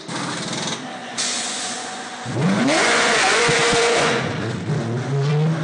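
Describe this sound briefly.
Pneumatic wheel guns rattling in short loud bursts during a pit-stop tyre change on a GT race car.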